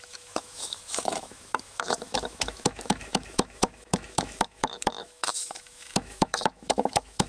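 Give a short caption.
Pestle pounding garlic cloves and black peppercorns in a wooden mortar.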